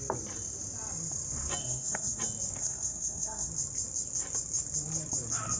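Insects chirring loudly in a high shrill band, steady at first and then pulsing rapidly from about one and a half seconds in. Beneath it come scattered short knocks and scrapes of hilsa fish being scaled and cut against bonti blades, one sharp knock near the start.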